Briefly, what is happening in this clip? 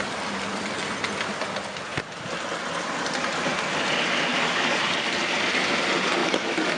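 Several model trains running round a layout.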